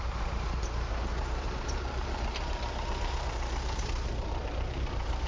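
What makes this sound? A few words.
cow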